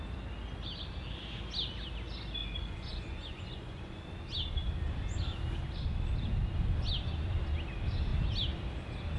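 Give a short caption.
V/Line N class diesel-electric locomotive N451 hauling a passenger train in, its diesel engine rumbling and growing louder as it approaches.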